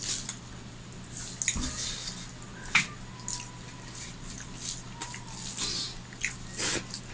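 Fingers mixing cooked rice and fish curry on a steel plate, with eating and chewing mouth sounds. Many small wet clicks run throughout, with sharper ones about three seconds in and near the end.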